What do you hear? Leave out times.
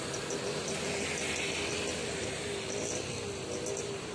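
Road traffic passing close by: light trucks and motorcycles driving past with their engines running and pulling away.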